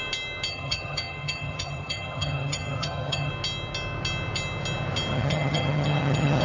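Level crossing warning bell ringing with evenly spaced strokes, about three and a half a second. From about six seconds in, the rumble of an approaching diesel freight train rises and drowns the bell out.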